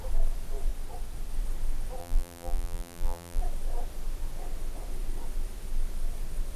Siła, Pole - Full moon quiet
Last days of summer. Full moon in the middle of nowhere.